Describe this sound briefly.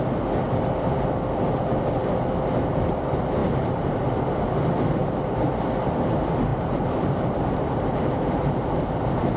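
Steady road and tyre noise heard from inside a car cruising on a highway, a deep even rumble.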